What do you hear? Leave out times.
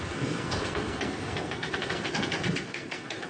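Intermodal freight train wagons rolling past: a steady rumble and hiss of wheels on the rails.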